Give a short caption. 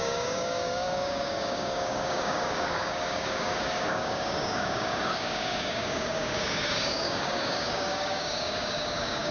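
Thorax hexacopter's six Multistar Elite 2204 2300KV brushless motors spinning Gemfan 5030 three-blade props in flight. They make a buzzing whine of several close pitches that waver, dip and rise again as the throttle changes. Under it runs a steady rushing hiss of air.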